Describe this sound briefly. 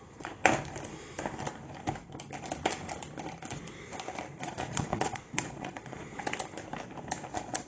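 Resealable plastic zip bag being opened and handled: a run of small clicks and crinkles from the plastic and its press seal as a cardboard box is slid out.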